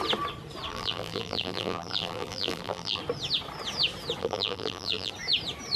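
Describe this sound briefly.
A group of ducklings peeping continuously.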